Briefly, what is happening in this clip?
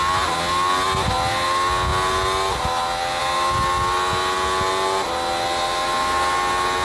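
Renault 1.6-litre turbocharged V6 hybrid Formula One engine heard onboard at full throttle. Its note climbs in steps through the upshifts and holds high near top speed.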